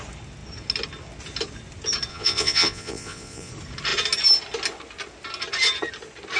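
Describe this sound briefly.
Hand-cranked metal rotisserie spit being turned slowly, the rod rubbing and clicking against its metal supports in an irregular run of ticks and scrapes.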